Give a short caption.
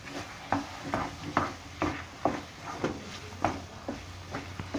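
Wooden spoon stirring and scraping thick halwa in a metal pan as it is roasted in ghee with cream just added.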